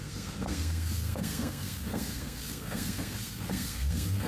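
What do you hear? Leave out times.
Cardboard shipping box being cut open with a knife: the blade scraping along packing tape and cardboard.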